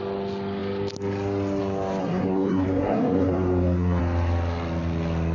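Propeller aircraft engine droning overhead as a small plane flies past, its pitch drifting slightly and growing louder in the middle. A single sharp click about a second in.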